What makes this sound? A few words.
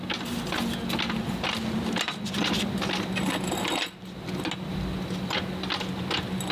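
car jack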